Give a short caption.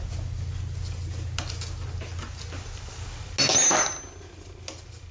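Hands working a homemade wooden spiral jig on a scroll saw: scattered small clicks and knocks of wood and metal parts being shifted.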